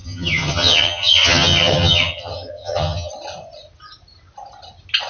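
White Java sparrows in a wire cage: a burst of wing flapping and fluttering as one flies down from its perch, with short, sharp chirps over it, and a few more chirps near the end.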